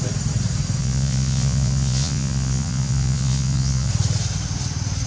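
A steady low engine hum with a faint high hiss, and a few soft clicks over it.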